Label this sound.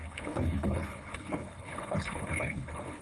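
sailboat hull water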